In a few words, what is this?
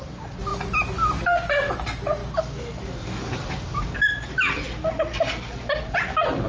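dog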